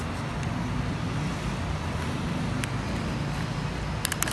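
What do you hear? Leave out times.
Clear plastic blister packaging handled and turned in the hands, giving a few light crackles and clicks, over a steady low background rumble.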